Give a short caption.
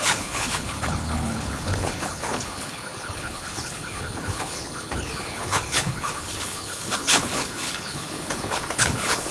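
Tropical forest clearing ambience.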